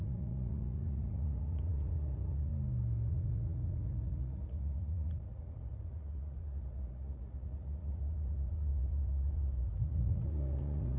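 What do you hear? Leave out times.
Heard from inside the cab with the windows up: a 5.7L Hemi V8 exhaust through a Flowmaster Super 10 muffler with the first resonator deleted, giving a low, loud drone while the truck is shifted manually through the gears at low to moderate revs, the pitch dropping at each upshift.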